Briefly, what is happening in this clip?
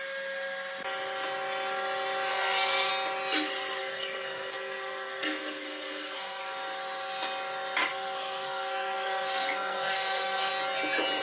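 Thickness planer running with a steady machine whine as a thick softwood board is fed through its cutterhead.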